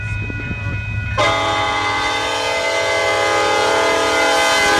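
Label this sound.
train horn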